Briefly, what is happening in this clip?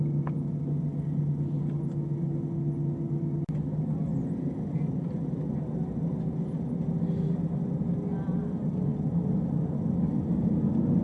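Airbus A320 jet engines heard from inside the cabin, idling with a steady hum.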